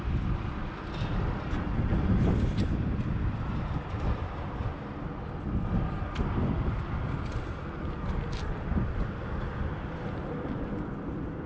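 Wind buffeting the microphone outdoors: a loud, uneven low rumble that swells again near the end.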